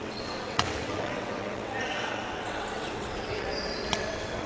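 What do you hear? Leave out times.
Badminton court shoes squeaking and thudding on a wooden sports-hall floor during footwork, with a few sharp knocks, all ringing in a large hall.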